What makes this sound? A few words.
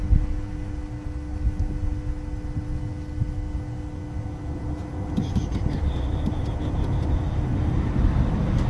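wind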